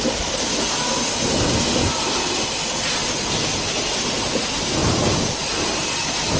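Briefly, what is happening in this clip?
Steady hiss with hands pressing and rubbing a flour-dough seal around the rim joint of a clay steamer pot set on an aluminium pot. There are a few soft rubbing thuds.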